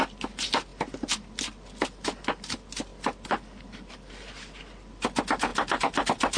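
Chef's knife slicing an onion into half rings on a wooden cutting board. Scattered knife taps at first, a short pause about halfway, then a quick, even run of strokes, about six a second, near the end.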